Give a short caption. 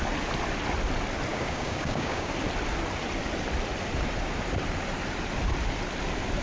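Shallow rocky stream running over stones: a steady rush of water, with a few low thumps.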